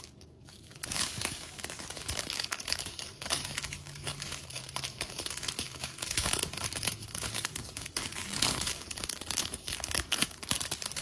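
Clear plastic bags of diamond-painting drills, joined in a Diamond Art Club strip, crinkling and rustling as they are handled. The sound comes as irregular small crackles and starts after a brief lull about half a second in.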